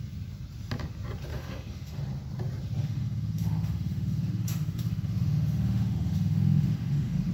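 Handling noise from a plastic cordless tyre inflator being turned over in the hand, with a few light clicks and taps, over a low rumble that swells from about three seconds in and eases near the end.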